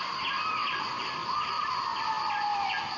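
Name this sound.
insects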